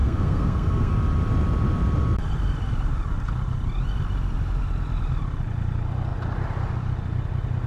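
Yamaha Tracer 900 GT's three-cylinder engine running under way, mixed with road and wind noise, with a thin steady whine that stops about two seconds in as the bike eases off and slows.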